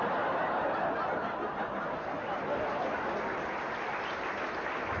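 Live audience laughing and applauding in reaction to a joke's punchline, a dense steady crowd noise that eases off a little toward the end.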